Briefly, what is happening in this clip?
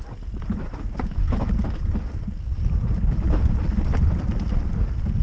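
Wind buffeting a helmet-mounted camera's microphone as a mountain bike descends a dirt trail at speed, with scattered knocks and clicks from the bike rattling over the ground.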